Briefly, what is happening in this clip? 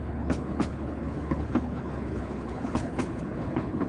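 Miniature railway coaches and flat wagons rolling past on the track: a steady rumble of wheels on rail, with irregular sharp clicks and knocks as the wheels cross the rail joints.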